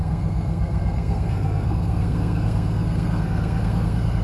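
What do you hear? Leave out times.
Square-body Chevy K5 Blazer's engine running steadily.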